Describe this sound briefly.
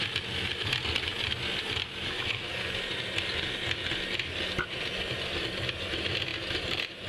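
Moulinex electric hand mixer running steadily, its twin beaters whisking chocolate batter in a glass bowl.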